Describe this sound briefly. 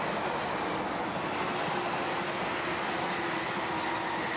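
Tomix N-gauge JNR 583 series EMU model train running past on the layout.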